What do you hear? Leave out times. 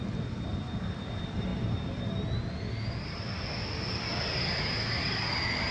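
Dassault Rafale's twin Snecma M88 turbofans whining over a low rumble as the jet comes in to land.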